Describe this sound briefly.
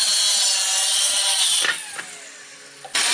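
Handheld Dekton circular saw cutting wooden boards in four separate passes: each time the motor whines up to speed, runs through the cut, and winds down with a falling pitch when released.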